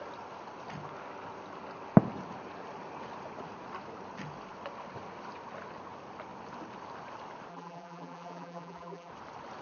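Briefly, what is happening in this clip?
Aerial firework shells booming.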